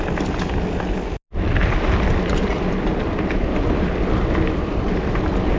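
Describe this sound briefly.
Wind buffeting the microphone of a mountain-bike rider on the move: a steady, loud low rush with no clear tones.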